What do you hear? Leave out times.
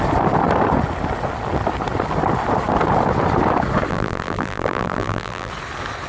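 Wind rushing over the microphone of a moving motor scooter, with road and engine rumble underneath.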